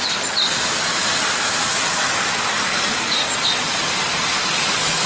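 Steady outdoor hiss of distant city traffic. A small bird gives a pair of short, high chirps twice.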